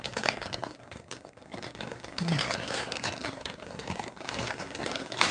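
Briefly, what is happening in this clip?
Clear plastic packaging bag crinkling while small plastic action-camera mounts are handled and click against each other, in a run of quick light ticks.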